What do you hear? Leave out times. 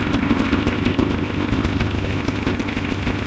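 Dirt bike engine running under load as it is ridden along a trail, the revs rising and falling with the throttle.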